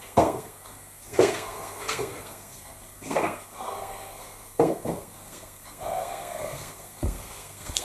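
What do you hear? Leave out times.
A handful of sharp, irregular knocks and clatters with some rustling: a cupboard or drawer and a container being handled while dog biscuits are fetched.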